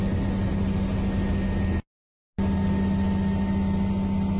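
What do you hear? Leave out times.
Helicopter engine and rotor noise heard from inside the cabin in flight: a loud, steady drone with a constant low hum and a fainter high whine.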